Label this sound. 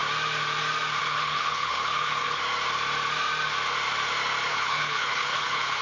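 motorcycle engine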